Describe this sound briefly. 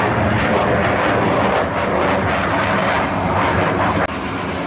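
Military jet aircraft flying past overhead: loud, continuous jet engine noise with sweeping tones that rise and fall as the aircraft moves across the sky.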